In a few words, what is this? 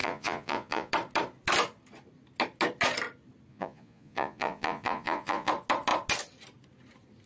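hammer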